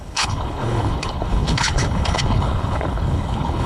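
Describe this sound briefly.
Several sharp clicks and knocks of utensils against a metal cook pot and bowls as pasta is dished out and eaten.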